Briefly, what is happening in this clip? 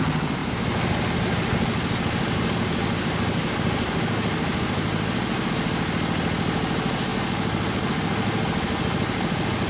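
Band sawmill running steadily, its blade cutting lengthwise through a gmelina log.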